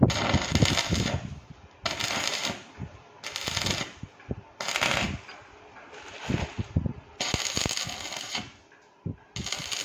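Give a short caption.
Stick arc welding on steel square tubing.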